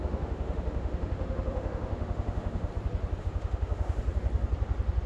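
Helicopter flying nearby: a steady, fast, low beat from its rotor.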